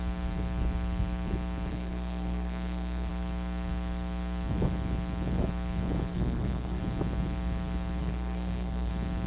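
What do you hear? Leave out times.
Steady electrical mains hum with a buzz of overtones on the nest camera's audio.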